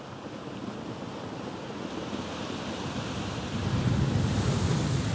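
Ocean surf on the shore: a wave builds and breaks, the wash growing to its loudest about three and a half to four and a half seconds in and then easing, with some wind on the microphone.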